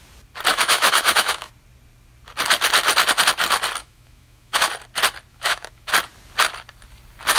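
Push pins being shaken: two rattling bursts of about a second each, then several separate clicks, and another rattle near the end.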